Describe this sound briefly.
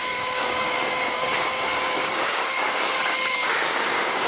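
Small FPV quadcopter's electric motors whining, heard from a camera mounted on the drone itself, the pitch sliding up and down with the throttle as it flies low and fast.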